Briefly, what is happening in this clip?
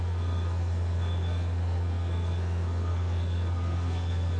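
Diesel engine of heavy construction equipment running steadily.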